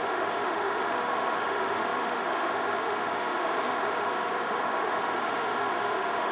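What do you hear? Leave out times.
Home-movie film projector running: a steady mechanical whir and clatter from its motor and film transport, with a constant set of tones.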